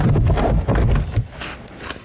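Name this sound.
wire brush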